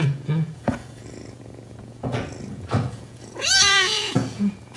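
Hungry black kitten meowing: one high, arching meow right at the start and a second about four seconds in, with a couple of soft knocks between.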